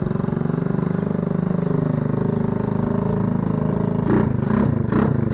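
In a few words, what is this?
ATV engine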